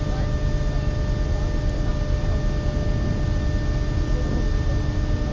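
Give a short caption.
Ferry's engines and machinery running with a steady hum and a few held tones, under a low rumble of wind on the microphone.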